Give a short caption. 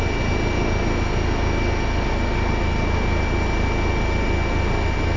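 Helicopter engine and rotor noise heard from inside the cabin in flight.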